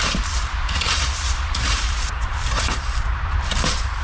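Dry sticks snapping while firewood is gathered: four sharp cracks about a second apart, over a steady low rumble.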